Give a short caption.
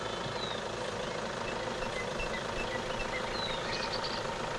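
A Toyota Innova's engine idling steadily.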